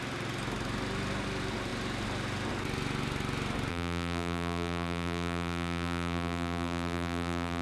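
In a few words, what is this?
lawn mower engine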